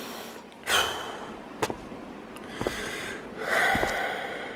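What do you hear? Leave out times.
A few soft, breathy snorts and sighs, one after another, with some faint clicks.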